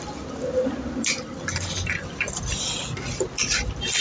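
Fingers mashing and mixing rice and curry against a ceramic plate: wet squishing with scattered sharp clicks of fingertips on the plate, the loudest about four seconds in, then a brief squeak near the end.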